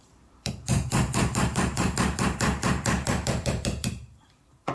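Rapid light hammer taps on a small steel pin punch, about six a second for some three seconds, then one last tap near the end: driving a roll pin out of a CZ Bren 2 bolt carrier's charging handle.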